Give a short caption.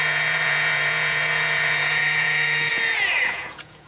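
Industrial sewing machine running with a steady whine as it sews tulle.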